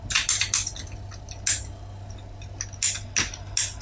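Pipe cutter clicking and snapping as it cuts through a plastic water pipe: a cluster of sharp clicks early on, then a longer run of snaps ending in the loudest one near the end.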